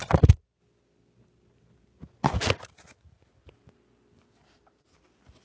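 Handling noise on a phone's microphone as the phone is moved about: two short bursts of rubbing and bumping, one right at the start and one just under two and a half seconds in, with a few faint clicks between.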